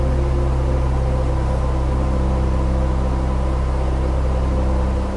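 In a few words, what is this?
organ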